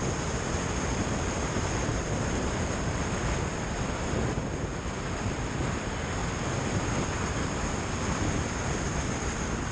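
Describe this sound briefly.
Wind rushing over the microphone of a motorcycle cruising at road speed, mixed with engine and tyre noise.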